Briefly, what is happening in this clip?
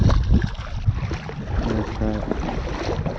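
Water sloshing and splashing around legs as a person wades through shallow bay water, in small irregular splashes over a steady low rumble.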